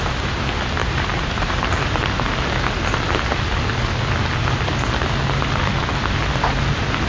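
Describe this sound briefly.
Steady rain falling, with heavy drops tapping sharply on an umbrella overhead.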